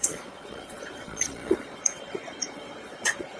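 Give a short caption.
Close-miked chewing of soft chocolate mousse cake: wet mouth smacks and small clicks, scattered irregularly.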